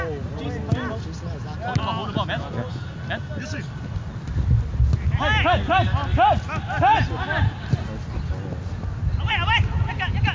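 Soccer players shouting to each other across a grass field, in two bursts about five and a half and nine and a half seconds in. A single sharp knock comes about one and a half seconds in.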